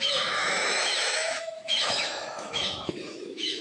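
Birds chirping and calling, several short calls over a hissing background.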